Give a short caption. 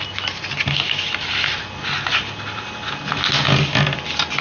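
A sheet of paper being folded and creased by hand into a paper airplane on a hard tabletop: irregular rustling and crinkling, with a few sharp ticks.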